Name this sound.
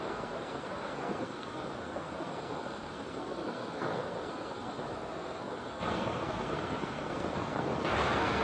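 traffic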